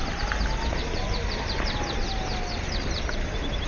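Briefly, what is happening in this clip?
A small bird singing two fast trills of quick, high, downward-sweeping notes, over faint background hum and a faint tone that slowly falls and rises.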